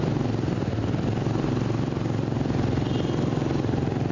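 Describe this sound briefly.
Motorcycle engine running steadily while riding, with passing street traffic, a loud constant rumble.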